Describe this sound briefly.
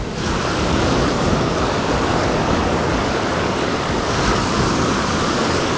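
Ocean surf breaking and washing up a sand beach.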